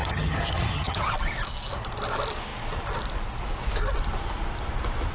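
Spinning reel being cranked and giving line while a hooked fish pulls on a bent rod, its gears and drag making irregular ratcheting clicks over a steady low rumble.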